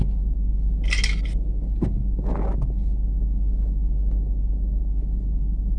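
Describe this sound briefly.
A steady low hum.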